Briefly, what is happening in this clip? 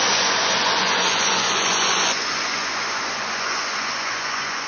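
C-130 Hercules four-engine turboprop taxiing close by: a steady propeller drone with a high turbine whine whose pitch slowly shifts as the aircraft moves.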